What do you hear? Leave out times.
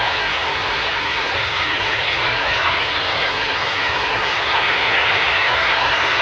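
Airbus A330 turbofan engines held at high power in a ground engine test, a steady jet noise with a steady whine over it. This is the run-up that checks the engines before the aircraft flies again after years in storage.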